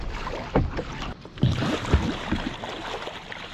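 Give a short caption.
Sea kayak paddle strokes splashing in the water, with water washing along the hull.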